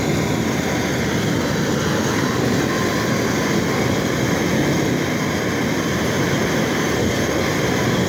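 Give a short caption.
Long-wand torch with a bell nozzle burning steadily with a loud rushing flame as it heats stainless steel to turn it blue. Its tone shifts slightly as the flame is moved across the metal.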